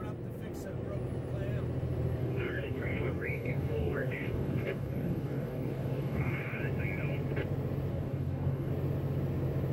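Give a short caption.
Steady drone of a pickup truck's engine and tyres inside the cab while climbing a long hill, with bursts of indistinct, thin-sounding talk like two-way radio chatter coming and going throughout.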